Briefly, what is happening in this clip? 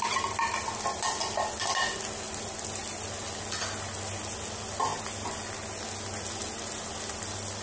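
Onion and garlic frying with a steady sizzle in a pan while canned baked beans in tomato sauce are spooned out of the tin into it.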